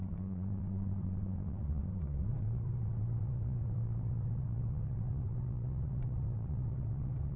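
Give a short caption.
LS3 V8 of a Corvette Grand Sport with a Hooker Blackheart X-pipe cat-back exhaust, heard from inside the cabin while cruising at low revs as a steady low exhaust hum.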